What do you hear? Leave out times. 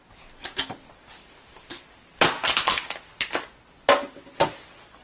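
Aluminium soda can being handled: scattered faint clicks.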